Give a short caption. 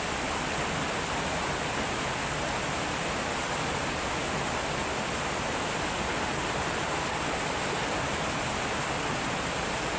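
Steady, even rush of river water running over rocks.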